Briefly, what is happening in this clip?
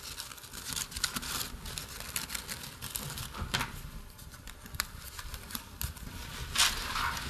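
Stiff, heavily starched lace rustling and crinkling under the fingers as its pleats are adjusted, with scattered faint clicks and a few louder handling bursts.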